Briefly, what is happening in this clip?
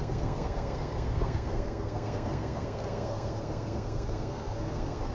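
Steady wind buffeting the microphone over the wash of water along the hull of a J-35 sailboat under sail.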